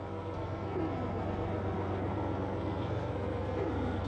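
Heavy diesel engine of an MCI 102-DL3 coach, a Detroit Diesel Series 60, idling with a steady low hum, heard from inside the passenger cabin. Two short falling squeaks come through, one about a second in and one near the end.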